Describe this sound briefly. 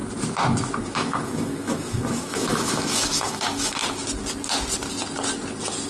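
Sheet of 80 g/m² office paper being folded and creased by hand: scattered faint crinkles and soft taps as fingers press along the folds and turn the folded piece.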